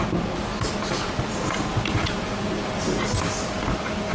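About a dozen light, irregular clicks and taps of plastic wargame pieces and a measuring ruler being handled on a tabletop.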